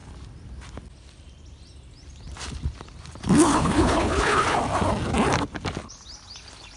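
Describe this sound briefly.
A nylon dome tent being handled.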